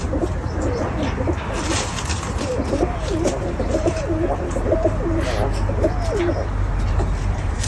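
Domestic pigeon cooing: a run of wavering, rolling coos lasting several seconds, which stops a little before the end.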